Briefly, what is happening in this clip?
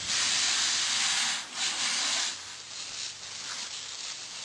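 Water hissing from a garden hose spraying onto a car during washing.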